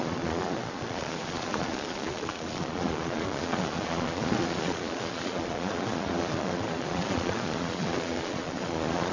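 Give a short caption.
Choppy sea waves washing against the shore with wind buffeting the microphone, a steady rushing noise.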